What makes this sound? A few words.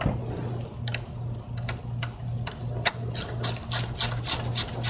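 ratchet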